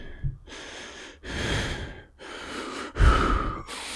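A man breathing heavily in and out close to a microphone, about four long, deep breaths, the loudest a little after three seconds in, as he works himself up before shouting a line.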